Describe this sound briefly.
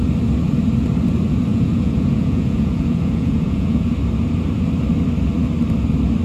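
Steady low roar inside an airliner's cabin in flight, engines and airflow, with a faint steady whine over it, during the approach before landing.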